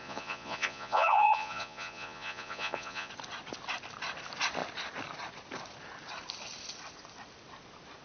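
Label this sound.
dog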